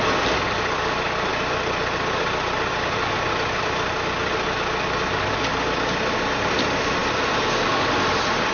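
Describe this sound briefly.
A vehicle engine idling steadily.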